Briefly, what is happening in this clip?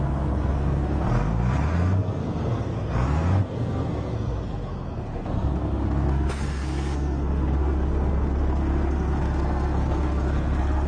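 The International DT466 inline-six turbo diesel of a 1990 International 4900 bucket truck idling steadily.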